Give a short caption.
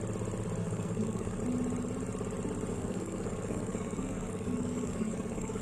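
Tanabe H-264 two-stage, water-cooled marine piston air compressor running steadily on a test run.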